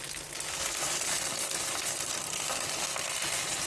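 Hot fish oil sizzling steadily with fine crackles under grilled saba mackerel fillets on baking paper in a pan.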